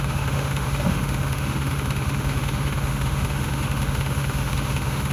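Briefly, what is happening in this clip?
Diesel engines of two tractors, a Sonalika DI 55 and a Farmtrac 60, running steadily at an even pitch while the tractors pull against each other in a tug-of-war.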